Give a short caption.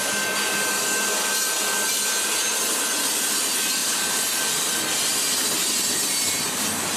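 Freight cars of a long mixed train rolling past.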